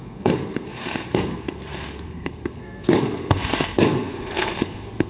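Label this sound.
fireworks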